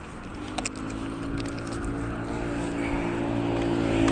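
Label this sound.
vehicle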